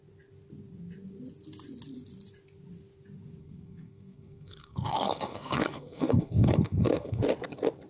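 Loud, irregular crunching from about five seconds in: someone biting into and chewing crispy battered fried egg pieces.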